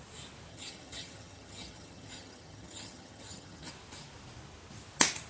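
Scissors snipping through a held section of long hair: about nine soft, crisp cuts roughly every half second, then one sharper, louder snip about four and a half seconds in.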